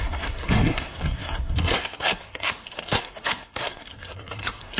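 Quick footsteps on a patio, then a run of sharp mechanical clicks and snaps from a foam-dart blaster being primed and fired several times.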